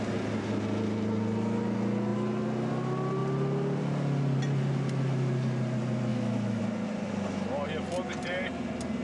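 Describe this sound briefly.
Goggomobil's small two-stroke engine pulling the car along, heard from inside the cabin: its pitch climbs as it speeds up, holds steady for a long stretch, climbs again.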